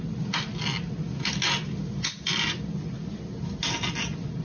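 A kitchen knife slicing a red onion and striking a glass cutting board, giving about six sharp clicks at uneven intervals.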